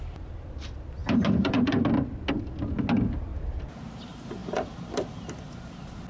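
Small plastic ball hitting and clattering inside a toy plastic garage in a quick run of knocks for about two seconds. Later, two sharp plastic clicks as a garage door snaps shut.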